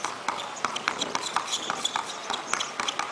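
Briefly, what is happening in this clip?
Basketball play on a court.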